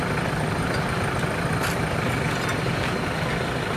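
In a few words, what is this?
engine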